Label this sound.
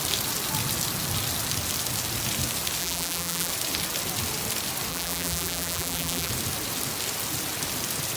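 rain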